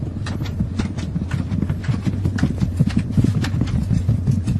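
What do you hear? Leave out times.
Large wooden cat exercise wheel turning with a kitten running inside it: a steady low rumble from the wheel rolling.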